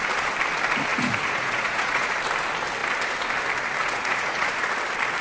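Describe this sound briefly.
Audience applauding steadily.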